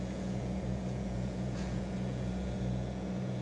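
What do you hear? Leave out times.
Kubota BX1850 compact tractor's three-cylinder diesel running steadily.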